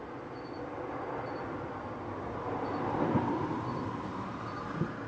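A vehicle going past: a rushing, rumbling noise that swells to its loudest about three seconds in and then fades, with a thump near the peak and a short knock near the end.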